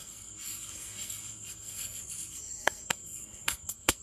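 Hands rubbing and spreading flour across a wooden cutting board, a soft brushing hiss, over a steady high trill of insects. From about three seconds in come a handful of sharp clicks and taps.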